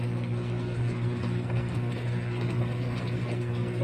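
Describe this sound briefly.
Steady low hum of a running motor, with an even hiss over it, holding unchanged throughout.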